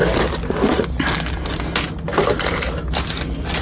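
Cardboard box inserts and plastic-bagged parts being handled during unboxing: irregular rustling and crinkling with light scrapes and taps.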